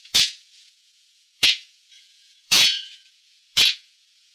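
A glass beer bottle being handled and its crown cap popped off with an opener: four sharp clicks and snaps about a second apart, the one near the middle longer, with a short metallic ring.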